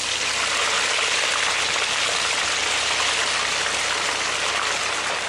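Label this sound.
running water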